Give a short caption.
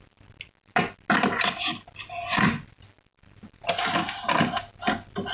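Clicking and plastic rattling as a tape cassette is loaded into a Victor TD-V731 cassette deck, in two short spells, with one sharp, loudest click between them.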